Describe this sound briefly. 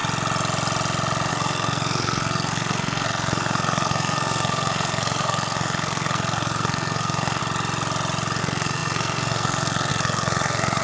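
Bernard 249B engine of a Motostandard Gutbrod walk-behind tractor running steadily under load while it pulls a ridging plough through the soil.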